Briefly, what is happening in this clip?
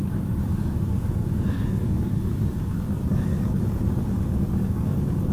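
Motorcycle engines idling, a steady low rumble.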